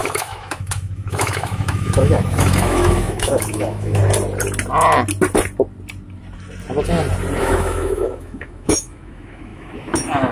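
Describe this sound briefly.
Honda Beat FI scooter engine with its valve cover off, turned over again and again by the kick-start lever without firing.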